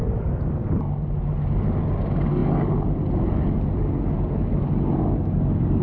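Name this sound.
motor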